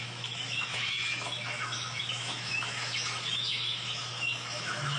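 Birds chirping and singing, many short overlapping calls, over a faint steady low hum.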